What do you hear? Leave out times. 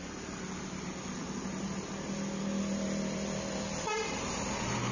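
Road traffic passing on a wet road: a truck, a pickup, motorbikes and an intercity bus drive by, engines and tyre hiss swelling and fading as each one passes.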